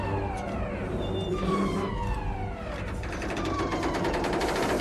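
Starship alarm sounding: a falling wail that repeats about every two seconds, over a low steady hum. A rapid rattling joins in around the middle.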